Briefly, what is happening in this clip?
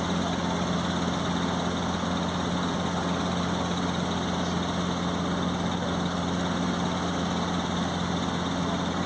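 Robinson helicopter in cruise flight, heard from inside the cabin: the engine and rotors drone steadily.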